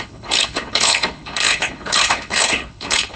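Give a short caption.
Socket ratchet clicking in quick runs as the wheel's axle bolt is tightened against a spanner. A metal clink with a brief ringing tone comes late on.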